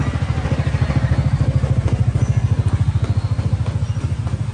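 An engine running with a low, fast, even throb, growing louder to about two seconds in and then easing off a little.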